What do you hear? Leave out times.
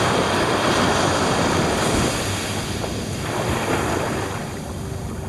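Small waves breaking and washing up a sandy beach.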